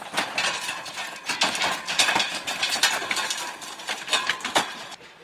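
Wooden handcart with spoked wheels clattering and rattling over a rocky trail as it is pulled past, with feet scuffing on the stones. The irregular knocking is loudest midway and dies down near the end as the cart moves off.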